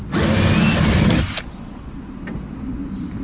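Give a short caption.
Power drill boring holes through an aluminum mounting track into the boat's aluminum gunwale, run in bursts on the trigger.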